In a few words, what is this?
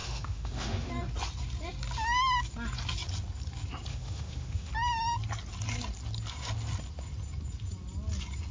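monkey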